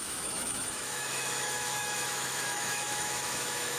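Steady aircraft turbine noise from a C-5 on the ground: a constant rush of air with a whine of several steady tones, and a low hum that comes in about a second in.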